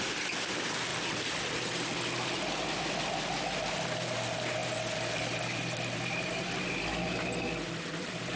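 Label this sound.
car engine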